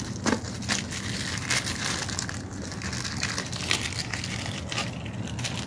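Aluminium foil crinkling in faint, scattered crackles as hands fold its sides up and pinch the ends into a small tray.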